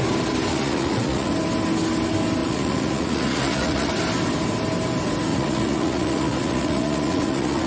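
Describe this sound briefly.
DMG Mori NTX2000 turn-mill machining center running a machining cycle: a steady rush of coolant spray over the hum of the spindle and drives, with a faint tone that comes and goes.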